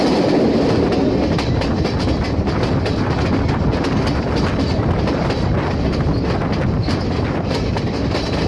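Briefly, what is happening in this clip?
Passenger train running along the track, heard from an open carriage window: a steady clatter of the wheels with fine rapid clicks.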